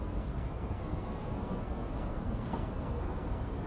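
Steady rumble of road traffic at an airport terminal curb, heaviest in the low end, with a faint rising whine about halfway through.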